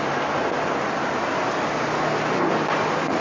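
Distant fireworks going off: two sharp bangs a little under half a second apart, about three seconds in, over a steady outdoor hiss of background noise.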